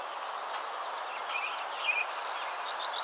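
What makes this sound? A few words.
bird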